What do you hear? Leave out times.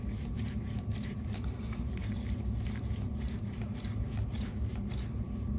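Grease gun being coupled to a wheel-bearing packer and worked by hand: faint, irregular clicks and scrapes of metal parts over a steady low hum.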